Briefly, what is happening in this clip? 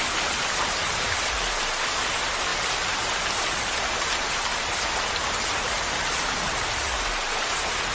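Steady, even rushing noise of a white-noise-style soothing track for colicky babies.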